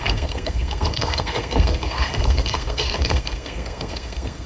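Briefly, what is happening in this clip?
Fingertips lightly tapping sunscreen into facial skin.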